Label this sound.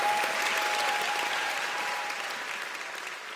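applause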